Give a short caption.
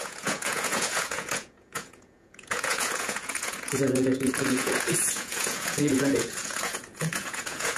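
Crinkly plastic snack packet being handled and torn open, a dense crackling rustle made of many small clicks, with two short pauses.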